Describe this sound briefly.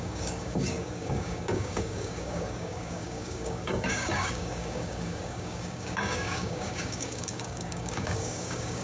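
A metal slotted spatula scrapes and taps against a frying pan as a chapati is pressed and turned in oil, with a light sizzle. There are several separate scrapes and clinks.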